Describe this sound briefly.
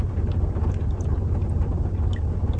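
Water being poured slowly from a bottle into a measuring cup, faint, over a steady low hum.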